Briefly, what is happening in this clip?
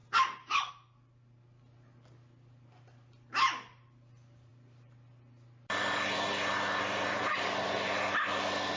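Shiba Inu puppy giving four short, sharp barks.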